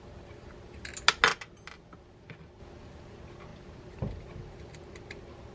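Small metal parts of a 1930s direct-drive casting reel clinking as the frame, side plate and screws are handled during reassembly. There is a quick cluster of sharp metallic clicks about one and a half seconds in, then a duller knock a few seconds later and a few faint ticks.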